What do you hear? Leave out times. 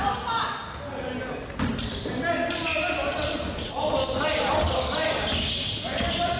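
Basketball game in a gym: a ball bouncing and thudding on the court, with players and spectators talking and calling out throughout, all echoing in the large hall.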